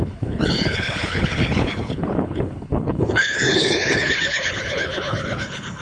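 Horse whinnying twice: a shorter whinny about half a second in, then a longer wavering one that cuts off suddenly near the end.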